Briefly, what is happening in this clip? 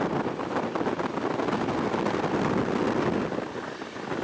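Rushing wind and rolling wheel noise of a moving passenger train, heard from an open coach window, with the class 2044 diesel locomotive at its head.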